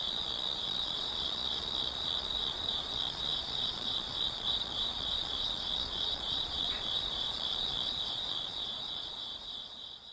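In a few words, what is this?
cricket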